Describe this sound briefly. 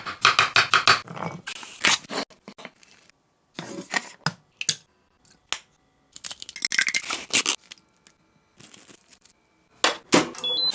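Close-up kitchen handling sounds from making and packing a lunchbox. Sharp clicks and taps come with stretches of rustling and crinkling.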